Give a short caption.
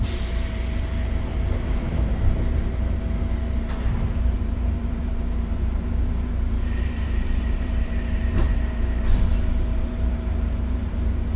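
The running sound inside a JR 201-series electric train: a steady low rumble of wheels on rail with a faint constant hum.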